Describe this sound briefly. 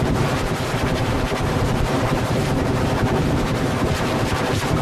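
Loud, harsh distorted noise covering all pitches at once.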